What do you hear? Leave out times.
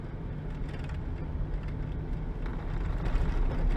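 Vehicle cabin noise while driving on a dirt road: engine and tyre rumble on the loose surface, with a few sharp rattles and knocks from the cab.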